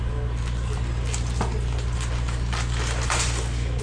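Foil trading-card packs rustling and crinkling as they are pulled out of a freshly cut-open cardboard hobby box. There is a series of short crackles, the sharpest a little after three seconds in, over a steady low hum.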